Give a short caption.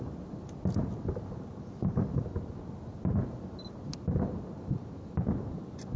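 Fireworks display.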